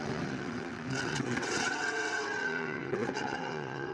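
BMW Z4 GT3 race car's V8 engine running hard on track, its pitch sliding downward. There are two brief sharp crackles, about a second in and again about three seconds in, and the sound begins to fade near the end.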